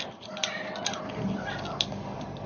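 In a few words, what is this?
kitchenware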